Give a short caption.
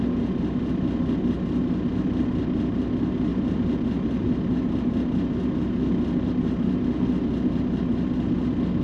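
Garbage truck engine idling steadily, a constant hum with a low steady tone.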